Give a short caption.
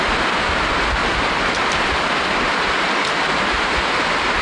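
Steady rushing wash of surf breaking on a sandy beach, with low wind buffeting on the microphone now and then.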